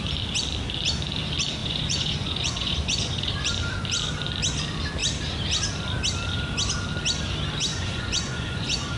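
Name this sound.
duckling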